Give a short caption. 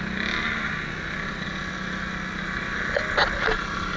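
Mini cross pocket dirt bike's small engine buzzing, its pitch rising and falling again and again as the throttle opens and closes.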